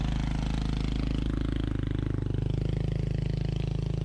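Dirt bike engine idling steadily, with a fast, even firing pulse.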